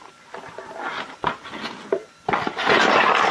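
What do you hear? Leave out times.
Hands rummaging in a cardboard box, the cardboard and the items inside rustling and scraping in two spells.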